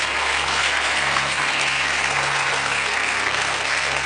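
Studio audience applauding steadily, greeting a correct answer on a quiz show.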